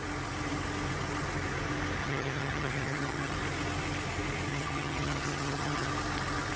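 An engine running steadily at idle: an even low rumble with a constant hum over it, unchanging throughout.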